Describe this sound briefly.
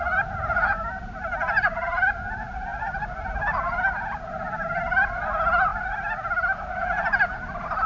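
Breeding chorus of mountain brown frogs (Rana ornativentris): many short, rapid calls overlapping without pause.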